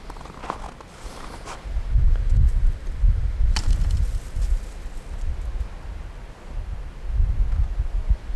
Świeradów-Zdrój, Polen - Hotel courtyard
Poland, 20 January